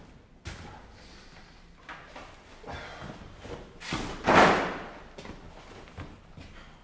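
Handling noise from a BMW i3 battery module being fetched and carried by hand: scattered knocks and clunks, with one loud rush of noise lasting about a second a little over halfway through.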